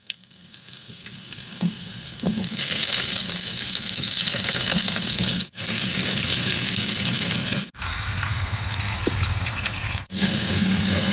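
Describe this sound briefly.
Sweet potato slices sizzling as they fry in hot oil in a pan.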